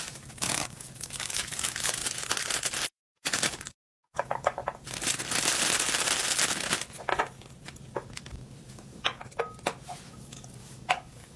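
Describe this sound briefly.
Hands handling glass canisters with cork lids on a countertop: scattered clicks and thunks of glass and cork, with several stretches of crinkly tearing as a sticker label is peeled off.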